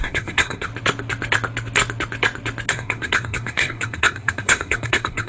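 Rapid dry 't-t-t-t' tongue ticks made with the mouth alone: the T-consonant articulation of a harmonica train rhythm, with a stronger accented tick about once a second.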